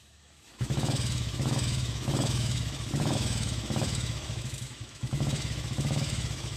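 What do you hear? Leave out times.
Royal Enfield Bullet 350 cast-iron single-cylinder engine being kick-started after carburettor tuning.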